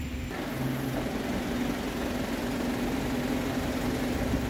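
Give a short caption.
Metalworking centre lathe running with a steady hum while machining a hydraulic cylinder barrel.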